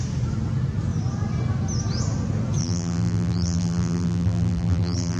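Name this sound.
bird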